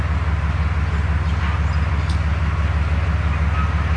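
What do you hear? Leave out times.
GE B23-7 diesel locomotive's 12-cylinder engine running with a steady low rumble as it pulls hopper cars. A few faint bird chirps are heard over it.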